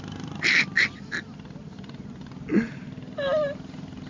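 A small puppy yapping in play while tugging: three short, sharp yaps close together about a second in, then more brief vocalizing near the end.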